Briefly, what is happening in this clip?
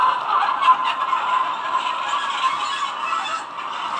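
Class 08 diesel shunter engine sound played by a model locomotive's Loksound sound decoder through its small bass-enhanced speaker, mixed with the rattle of the model wagons on the track.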